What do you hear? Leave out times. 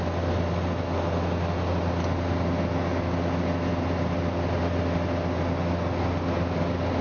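Cessna 208 Caravan's PT6A turboprop engine and propeller heard from inside the cockpit, a steady loud drone. It holds a strong low hum and several steady tones that don't change in pitch or level.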